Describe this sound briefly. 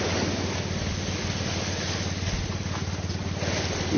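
A boat engine running with a steady, low drone, with wind and sea-wash noise over it.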